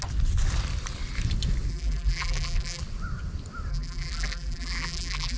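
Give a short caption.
Cast with a spinning rod and reel.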